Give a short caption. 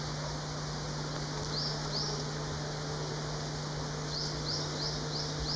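Outdoor forest ambience.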